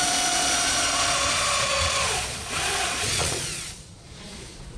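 Cordless drill with a step bit boring a 7/8-inch hole through the top of a plastic disconnect box: a steady whine for about two seconds, then it slows, gives a couple of short spins that rise and fall in pitch, and stops about four seconds in.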